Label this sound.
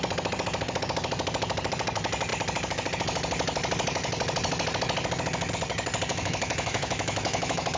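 scooter engine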